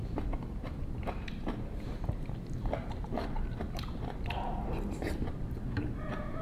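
A person chewing a mouthful of food close to the microphone, with many short irregular mouth clicks.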